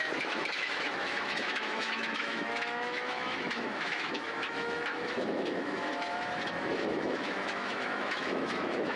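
Suzuki Ignis Sport rally car's 1.5-litre four-cylinder engine, heard from inside the cabin, pulling hard and rising in pitch again and again as it shifts up through the gears. Gravel crackles and rattles against the underside throughout.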